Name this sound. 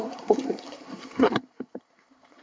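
water bubbles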